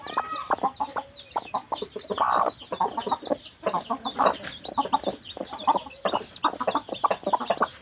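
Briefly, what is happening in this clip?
Chickens clucking continuously in short, repeated calls, with a rapid stream of high, thin peeps from chicks under the sitting hens.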